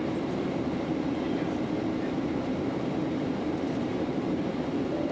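Steady cabin noise of a Boeing 737-700 climbing after takeoff, heard from a window seat over the wing: the CFM56-7B turbofan engines running at climb power with a rush of air past the fuselage, a dense, even rumble with hiss above it.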